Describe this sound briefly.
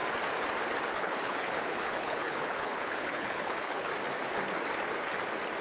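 Congregation applauding: a long round of clapping that starts suddenly, holds steady.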